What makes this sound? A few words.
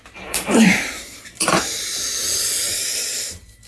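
fishing line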